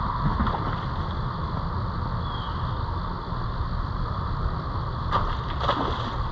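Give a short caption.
Steady low rumble of outdoor riverside background noise.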